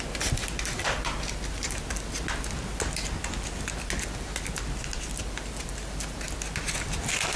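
Scrunched aluminium foil dabbed and pressed against soft sugarpaste icing to texture it: faint, scattered light taps and crinkles, with a louder crinkling rustle near the end.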